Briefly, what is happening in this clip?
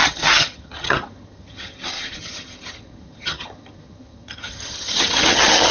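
Block of dry floral foam being sliced with a handheld slicer.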